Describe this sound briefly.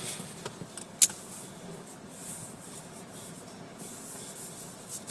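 Hand-held spray wand pre-soaking the car, heard from inside the cabin as hissing bursts.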